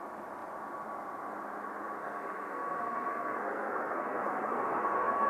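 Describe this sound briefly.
Dash 8 Q400 turboprop airliner on final approach, its two Pratt & Whitney PW150A engines and propellers running with a steady high whine over a rushing noise.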